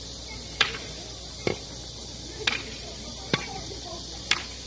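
Five sharp knocks about a second apart from a kung fu staff being wielded in a staff form, over a steady hiss.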